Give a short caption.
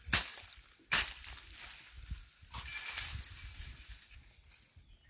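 Dry, dead asparagus ferns and weeds rustling and crackling as they are pulled up and broken by hand, with many sharp snaps of brittle stalks.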